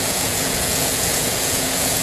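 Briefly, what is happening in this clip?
Slices of meat sizzling on a griddle pan over a gas camp stove, a steady frying hiss with scattered sharp pops.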